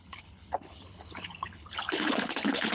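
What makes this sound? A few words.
snail shells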